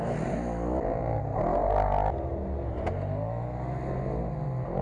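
Side-by-side UTV engines revving as the buggies drive past on a dirt trail, the engine pitch rising and falling several times.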